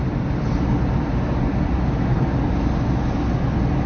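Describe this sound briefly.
Steady drone of a car's engine and tyres heard from inside the moving car.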